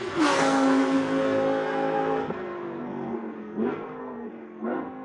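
Audi R8 LMS GT2's 5.2-litre V10 race engine going by at full throttle, loud from about half a second in, its note dropping slightly as it passes. About two and a half seconds in the throttle lifts, and two quick downshift blips follow about a second apart as the car brakes for the corner.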